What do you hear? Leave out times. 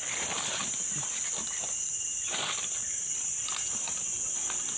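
Steady high-pitched drone of forest insects, with scattered rustles and knocks as a backpack is rummaged and durians are pulled out of it.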